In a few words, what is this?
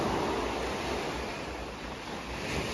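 ocean waves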